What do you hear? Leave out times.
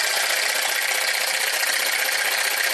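Miniature model Stirling engine running steadily, with a fast mechanical whirr and rattle.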